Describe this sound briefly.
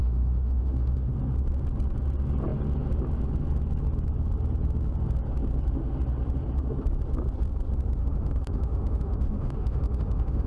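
Jeep Wrangler driving through town on wet pavement, heard from inside the cabin: a steady, loud low rumble of engine and road noise, with a few light knocks here and there.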